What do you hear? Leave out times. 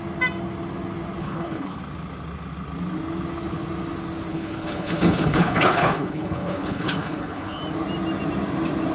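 Diesel engines of a Komatsu PC200 excavator and a dump truck running, the engine note stepping up and down as they work.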